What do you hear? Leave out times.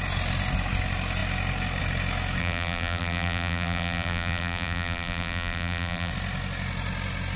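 Swaraj 843 XM tractor's diesel engine running steadily under load as it pulls a cultivator lowered fully into the soil, holding its rpm without dropping.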